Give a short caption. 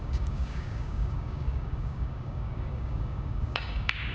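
Sharp clicks of a snooker shot.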